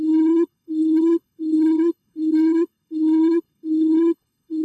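Quail lure call played back: a run of low, hooting notes at one steady pitch, each about half a second long, repeated evenly a little over once a second, with a slightly longer pause near the end.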